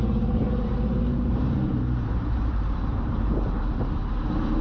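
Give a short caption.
Car engines and tyre noise during a slow cruise, picked up from the open trunk of a 2021 Honda Civic Sport with a Dodge Charger following close behind.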